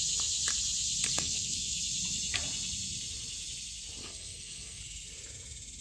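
Insects singing in a steady high-pitched drone that fades gradually, with a few faint clicks.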